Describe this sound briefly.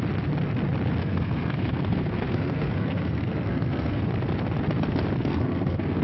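Space Shuttle Challenger's two solid rocket boosters and three main engines during ascent: a loud, steady, deep rocket roar.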